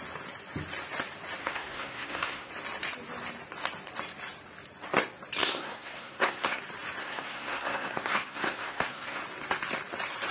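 Black bubble wrap and plastic packing being handled and pulled open by hand, crinkling and crackling irregularly, with a couple of louder crackles a little past halfway.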